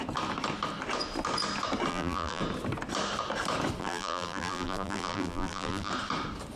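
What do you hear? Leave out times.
Screwdriver working the screw that holds a car's front turn signal housing.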